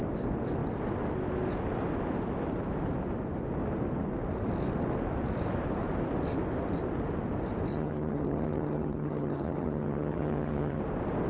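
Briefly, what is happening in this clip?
Steady rush of air over a camera mounted on a radio-controlled model glider in flight, with faint high ticks and rattles now and then.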